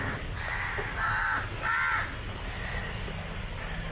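A crow cawing: four calls in quick succession in the first two seconds or so, the last two the loudest.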